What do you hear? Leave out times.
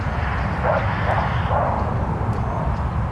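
Open farmland ambience.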